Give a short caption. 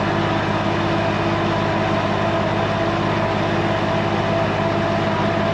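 Semi truck's diesel engine idling steadily while the hopper-bottom trailer empties its load from the open bottom gates onto a pile. The noise is even throughout, with a steady hum.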